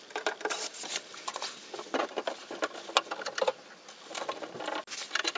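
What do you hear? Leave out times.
A sheet-metal furnace access panel being handled and lifted off, with irregular clicks, taps and scrapes of metal throughout.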